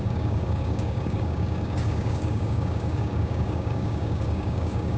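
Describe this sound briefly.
JR Hokkaido KiHa 40 diesel railcar idling while standing, a steady low engine hum.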